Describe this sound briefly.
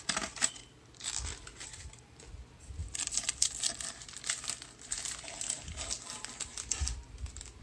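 Crumpled paper packing crinkling and rustling as it is pulled out of a cardboard tube, in several stretches with short pauses.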